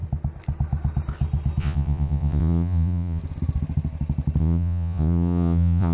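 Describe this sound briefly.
Royal Enfield Classic 350's single-cylinder carburetted engine through a Shark aftermarket exhaust, idling with a loud, even thump.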